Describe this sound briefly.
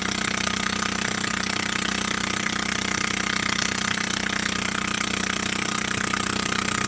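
Motorboat engine running steadily under way, with water rushing past the hull.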